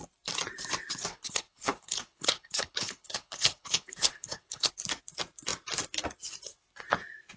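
Tarot cards being shuffled by hand: a quick, irregular run of soft card clicks and flicks, several a second, thinning out near the end.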